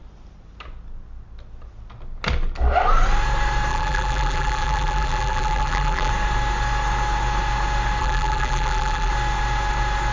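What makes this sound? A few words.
milling machine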